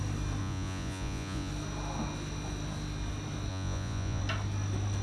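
Steady low electrical hum with a thin, faint high whine above it, the drone of an indoor market hall's electrical equipment. A single short click comes near the end.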